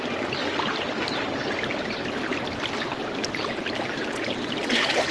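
Pool water lapping and splashing as a person swims through it, with many small droplet splashes. It grows louder near the end as the swimmer comes close.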